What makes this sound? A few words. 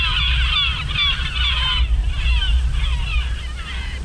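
gull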